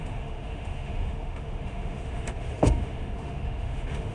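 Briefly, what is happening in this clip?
Passenger train running at speed, heard from inside the carriage.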